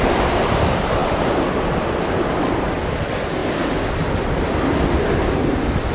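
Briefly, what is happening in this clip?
Sea surf washing and breaking over the rocks below, a steady rushing wash, with wind buffeting the microphone.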